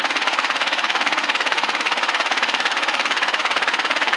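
Robinson R22 helicopter rotor and engine noise picked up by an open headset microphone: a loud, fast, even pulsing over a steady hum.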